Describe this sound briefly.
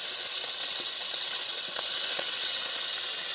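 Khayra fish sizzling steadily as they fry in hot mustard oil in an iron wok, more fish being slipped into the oil.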